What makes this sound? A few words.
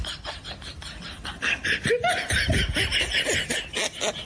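laughter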